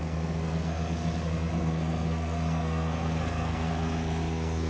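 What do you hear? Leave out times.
Diesel engines of a John Deere and a Sonalika tractor running hard and steady as the two pull against each other in a tug-of-war.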